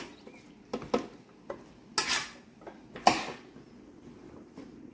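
Spoons and forks clinking and scraping against plates and bowls: a few short sharp clinks, with two longer scrapes about two and three seconds in.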